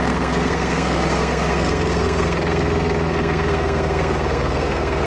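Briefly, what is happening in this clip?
The Lanz Alldog A 1806's two-cylinder diesel engine running steadily as the tractor drives along, heard from the driver's seat.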